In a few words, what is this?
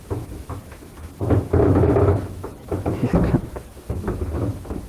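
movement noises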